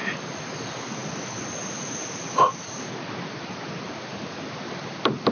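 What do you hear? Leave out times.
Steady high-pitched buzzing of insects in the trees, with a few short knocks and noises over it.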